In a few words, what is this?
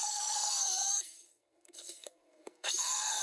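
power drill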